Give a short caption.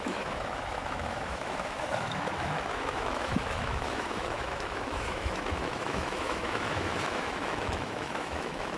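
Steady rain falling on shallow standing water in a flooded paddy field, an even hiss with a few faint ticks of drops.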